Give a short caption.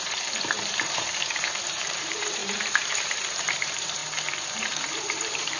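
Masala-coated catla fish shallow-frying in hot coconut oil in a pan.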